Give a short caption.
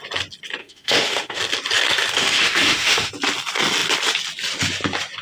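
Plastic shrink-wrap crinkling and tearing as it is peeled off a cardboard box.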